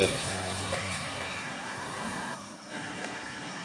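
A short group shout, then steady outdoor background noise with no clear source.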